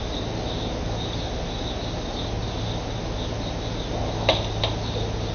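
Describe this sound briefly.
Insects chirping in a steady, high, slightly pulsing trill, over a low hum.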